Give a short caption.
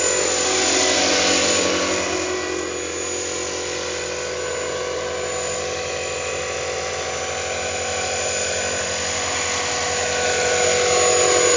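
Electric radio-controlled model helicopter (a T-REX 450 in an EC-135 scale body).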